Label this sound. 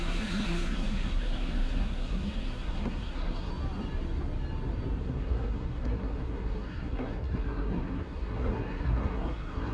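steam locomotive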